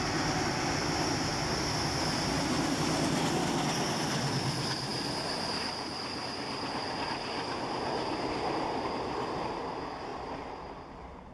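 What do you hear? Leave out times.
Two ALCO WDG-3A diesel locomotives running in multiple, their 16-cylinder turbocharged engines working as they haul a passenger express towards and past.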